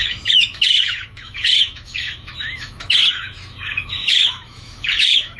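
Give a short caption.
A group of budgerigars chirping and chattering: many short calls overlapping without a break.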